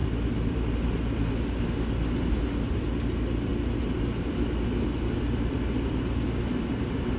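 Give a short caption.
A bus's diesel engine heard from inside the cabin while driving on the road, running with a steady low drone.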